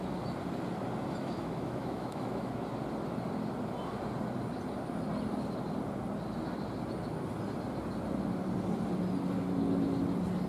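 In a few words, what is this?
train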